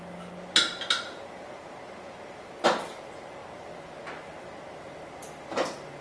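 Metal kitchen tongs clinking against glass canning jars and a glass baking dish while beef chunks are packed into the jars: a quick double clink about half a second in, then single knocks about two and a half and five and a half seconds in.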